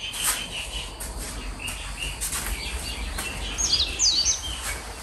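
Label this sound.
bird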